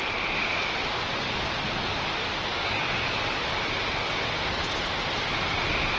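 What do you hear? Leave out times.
Steady rain falling.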